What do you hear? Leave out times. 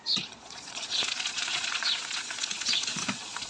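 Papad frying in hot oil in an aluminium karahi.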